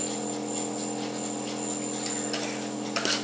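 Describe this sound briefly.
A spatula scraping and tapping chocolate cake batter out of a glass mixing bowl into a baking dish.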